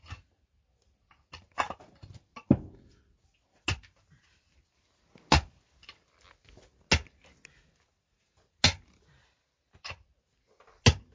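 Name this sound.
pickaxe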